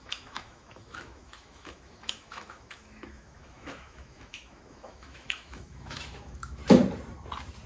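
A person chewing and biting food close to the microphone, with small scattered clicks and crunches. One much louder knock comes about three-quarters of the way through.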